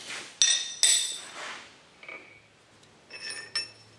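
Steel tools clinking and ringing against a steel anvil: two loud, ringing clanks about half a second and a second in, then a few lighter clinks toward the end.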